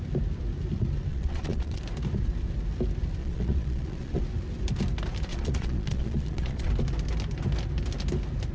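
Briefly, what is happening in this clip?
Heavy rain pattering on a moving car, with steady low road and tyre rumble.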